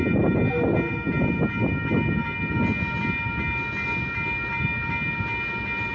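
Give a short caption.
Level-crossing warning bells ringing steadily while the crossing lights flash and the barriers are down.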